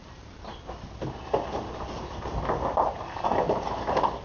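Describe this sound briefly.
Irregular clatter and knocks of steel, with crunching on a gravel floor, as a small trailer's wheeled undercarriage with its turntable is rolled and shoved into place under a steel tipper frame.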